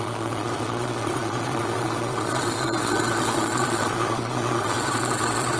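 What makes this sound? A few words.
drill press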